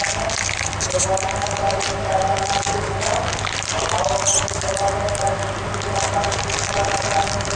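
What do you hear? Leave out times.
Plastic wrapper of a Beng-Beng chocolate bar crinkling and crackling as it is worked and torn open by hand.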